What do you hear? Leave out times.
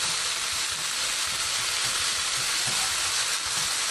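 Ground pork, cabbage and garlic chives sizzling steadily in sesame oil in a frying pan as they are stir-fried together.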